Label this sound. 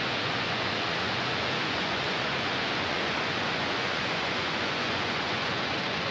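rocket engine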